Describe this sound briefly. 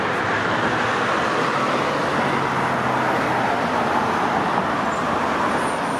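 Steady road traffic noise.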